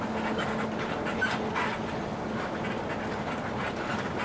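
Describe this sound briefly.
Steady cabin noise inside a moving Mercedes-Benz 1521 intercity bus: engine and road noise with many small, constant rattles and clicks from the bus interior.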